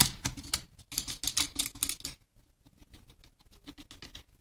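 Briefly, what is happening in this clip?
Metal transmission parts clinking and scraping as a Hondamatic clutch drum is worked loose on its splined main shaft and lifted off.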